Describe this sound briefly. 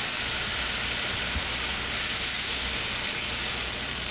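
Sauce of shallots, garlic and wine sizzling in a hot skillet. Cream is poured in.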